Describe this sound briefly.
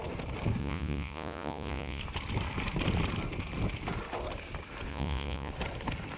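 Mountain bike riding down a dirt singletrack: a continuous rumble of the tyres over dirt and roots, with frequent knocks and rattles from the bike and wind buffeting the microphone.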